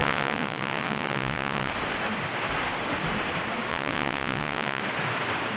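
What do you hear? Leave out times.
Shortwave receiver audio from a Yaesu FTdx10 tuned to 9470 kHz: a steady hiss of static with a weak broadcast station barely coming through underneath. The listener takes the station for China National Radio 1.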